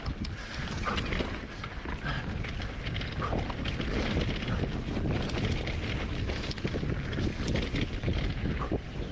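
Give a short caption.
Wind buffeting an action camera's microphone on a fast mountain-bike descent, over the rolling noise of tyres on a dirt trail. Frequent short knocks and rattles come from the bike over bumps.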